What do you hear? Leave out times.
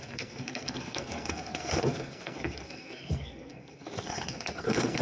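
Teddy pigeons cooing in a loft, with many small scattered clicks and scuffs.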